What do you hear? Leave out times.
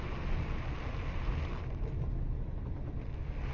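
Inside a moving bus in heavy rain: steady engine and road rumble under a hiss of rain on the windows and body.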